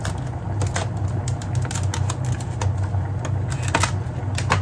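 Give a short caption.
Crinkling plastic packaging of fresh basil being handled.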